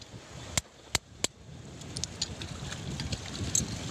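A pointed iron tool striking and prying at hard shellfish shells stuck to a rock: three sharp clicks about a second in, then a few lighter ticks, over a steady rush of outdoor noise.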